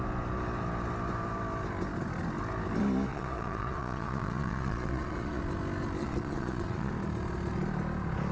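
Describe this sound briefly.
Yamaha YZ250 two-stroke dirt bike engine being ridden hard, its pitch rising and falling again and again as the throttle opens and closes through the gears, over a steady rushing noise.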